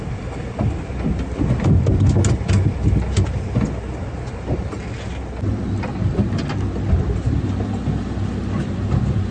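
A quick cluster of knocks and rattles, like gear being handled on a fishing boat, then a low steady motor hum that sets in about halfway through.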